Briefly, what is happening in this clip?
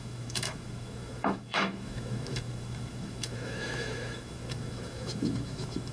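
A handful of sharp little metallic clicks and taps.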